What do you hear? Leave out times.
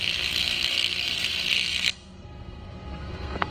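AC TIG welding arc buzzing steadily on cast aluminum.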